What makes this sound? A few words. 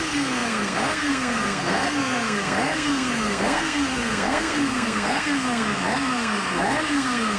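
outboard engine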